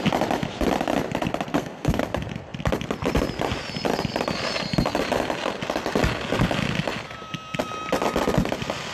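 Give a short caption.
Professional fireworks display in a dense, unbroken barrage: aerial shells and ground-fired devices going off in rapid succession, a constant run of bangs and crackling.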